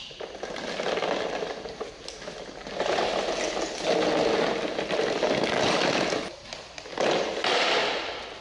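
Plastic toy dump truck rolling and rattling across a hard tiled floor in uneven stretches, with a few sharp knocks near the end, the loudest about three-quarters of the way through.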